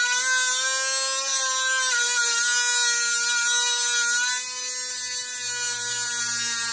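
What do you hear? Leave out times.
Homemade mini drill, a small DC motor spinning a thin bit, whining steadily as it bores holes into wood.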